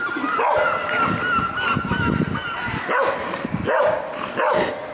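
A dog barking, four sharp barks spaced unevenly through the clip. A high, wavering dog whine runs under the first bark and for a couple of seconds after it.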